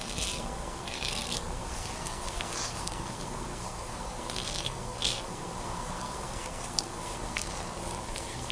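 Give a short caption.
Soluna safety razor scraping lathered stubble on the neck in several short strokes, over a steady low hum.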